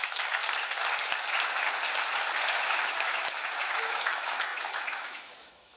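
Audience applauding: dense clapping that starts suddenly, holds steady, and dies away near the end.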